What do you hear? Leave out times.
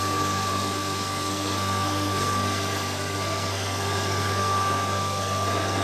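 Electric pulverizer mill running under load and grinding feed poured into its hopper: a steady high whine over a dense, even grinding noise.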